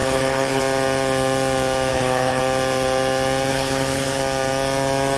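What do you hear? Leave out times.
Stihl 070 chainsaw, a big two-stroke, running steadily under load as it rips lengthwise along a log in freehand milling. Its pitch dips and recovers slightly a few times as the cut loads it.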